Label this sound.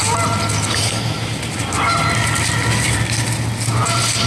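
dog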